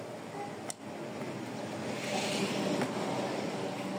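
Roadside traffic noise that swells in the middle as a vehicle passes, with one sharp click about a second in.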